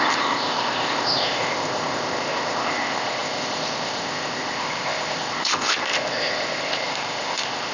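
Cessna light propeller plane flying overhead, its engine a steady drone that slowly fades as it passes. Two loud sharp clicks about five and a half seconds in.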